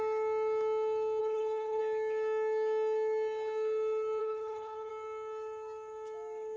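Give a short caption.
A steady droning hum with a stack of overtones throughout, joined by a faint steady high-pitched buzz.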